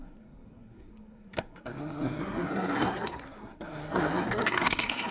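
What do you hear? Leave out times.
Refrigerator door ice dispenser dropping cubed ice into a plastic cup.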